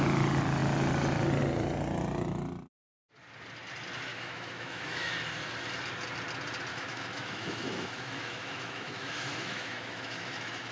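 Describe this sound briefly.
Engines of 6x6 amphibious ATVs running.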